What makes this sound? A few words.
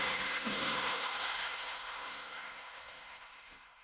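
drill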